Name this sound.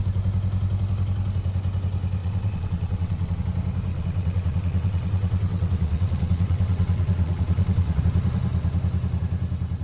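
motorcycle engine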